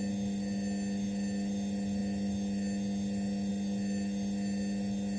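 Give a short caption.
Indesit Innex washing machine running with a steady, unchanging electric hum.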